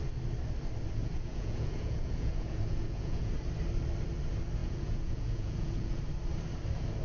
Train, Verviers - Pepinster
A ride in the driver's cabin of a Belgian AM66 electric railcar going from Verviers Central to Pepinster. Bell = green signal, buzzer = dead man's circuit. Binaural recording with Zoom H2 and OKM earmics.